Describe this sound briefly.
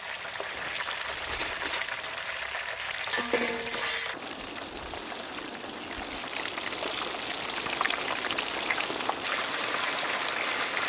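Whole chickens deep-frying in a large pot of hot sesame oil: a steady, even sizzle of bubbling oil.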